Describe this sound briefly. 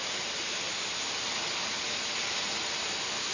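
Rakovica 65 tractor's diesel engine running steadily at idle, shortly after a cold start below freezing.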